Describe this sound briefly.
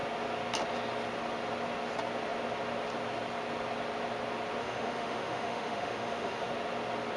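Steady electrical hum over a fan-like hiss from a running Tektronix 549 vacuum-tube oscilloscope.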